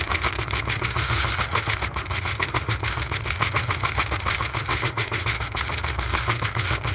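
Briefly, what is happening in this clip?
Small fishing boat's engine running steadily underway, a fast even beat, with a steady hiss of wind and water over it.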